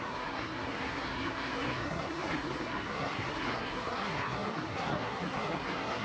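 Embraer 170 jet airliner with its twin General Electric CF34-8E turbofans on final approach, gear down: steady jet engine noise with no sudden changes.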